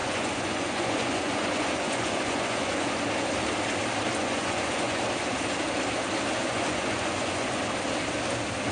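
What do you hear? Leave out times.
Heavy thunderstorm rain falling steadily on leafy woodland and a wooden deck, a constant even hiss.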